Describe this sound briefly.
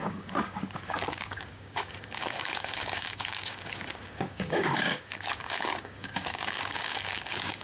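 Thin clear plastic bags crinkling as small plastic figures are unwrapped by hand, in repeated bursts.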